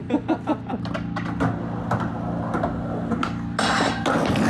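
Skateboard rolling over concrete, with a quick run of clicks at the start. About four seconds in, the trucks lock onto a metal stair handrail and grind down it with a loud, harsh scrape.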